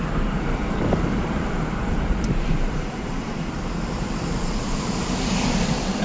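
Inside a moving car: a steady low rumble of engine and tyres on the road, with some wind noise.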